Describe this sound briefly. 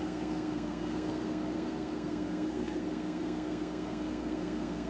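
JCB 3DX backhoe loader's diesel engine running steadily, one even hum that holds its pitch.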